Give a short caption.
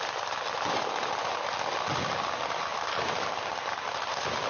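Batteria alla bolognese, a ground-level chain of firecrackers, going off in a rapid, unbroken volley of bangs like machine-gun fire, with a few heavier bangs among them.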